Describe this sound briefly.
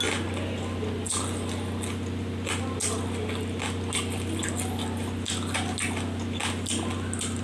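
A person chewing and biting grilled prawn and seafood close to the microphone: irregular wet smacking and crunching clicks, over a steady low hum.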